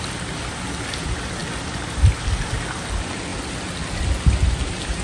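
Steady patter and hiss of icy precipitation falling in freezing weather. A few short low thumps come about two and four and a half seconds in.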